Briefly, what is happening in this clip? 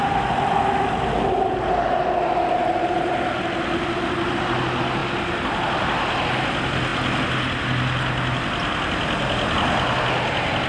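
Narrow-gauge peat railway train and works machinery: diesel engines running steadily under a continuous rumble, with a wavering whine that drifts slowly up and down in pitch.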